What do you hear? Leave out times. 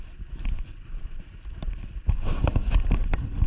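Wind buffeting the microphone in uneven gusts, with snowmobile engines running nearby.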